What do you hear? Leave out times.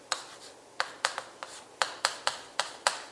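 Chalk writing on a chalkboard: a run of about a dozen sharp, irregular taps and short scrapes as the characters are written.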